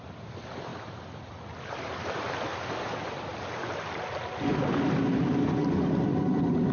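Sea surf washing onto a sandy shore, fading in from quiet and growing louder. About four seconds in, a low sustained tone joins underneath.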